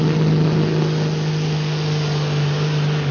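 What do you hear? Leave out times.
Pro Stock pulling tractor's turbocharged diesel engine running flat out under load.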